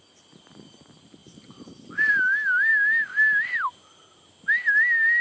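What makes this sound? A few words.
whistle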